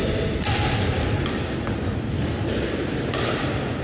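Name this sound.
badminton racket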